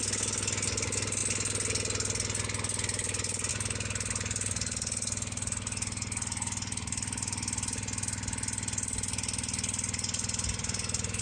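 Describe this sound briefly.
BCS 730 power weeder's 7.5 hp petrol engine running steadily under load as its rotary tiller churns wet soil.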